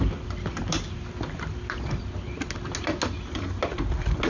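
Metal draw latches on a cart's lift-off lid being unclasped one after another: a series of irregular sharp clicks and snaps, the loudest about a second in.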